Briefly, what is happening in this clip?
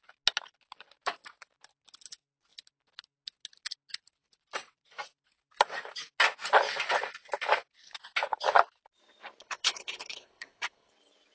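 Irregular light clicks, taps and knocks of small metal parts and wooden pieces being handled and set down on a wooden workbench.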